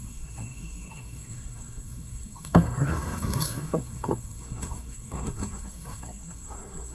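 Thump on the planks of a wooden boat about three seconds in, followed by a few smaller knocks as a person shifts and crouches in it.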